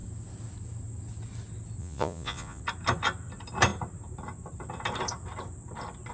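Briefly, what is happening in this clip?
Irregular metal clinks and clicks of mower blades and blade bolts being handled and started onto the spindles under a zero-turn mower deck, with a few sharper knocks. A steady high insect chirr runs behind.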